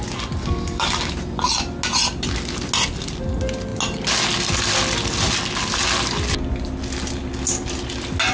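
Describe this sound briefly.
Whelk meat tipped into a stainless steel mixing bowl, with several clinks and knocks against the metal.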